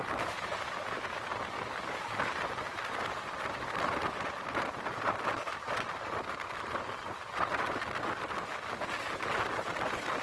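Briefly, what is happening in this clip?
Steady rushing noise of a passenger train running at speed, heard with the microphone held out in the slipstream beside the coach, so the wind on it blends with the rumble of the wheels on the rails.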